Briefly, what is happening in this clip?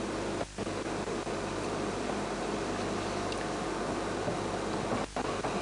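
Safari vehicle's engine idling: a steady low hum under a hiss.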